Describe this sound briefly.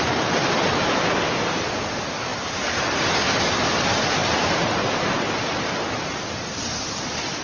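Ocean surf.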